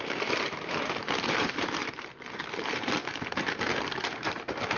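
Plastic courier mailer bag crinkling and rustling as hands pull it open, with a brief lull about two seconds in.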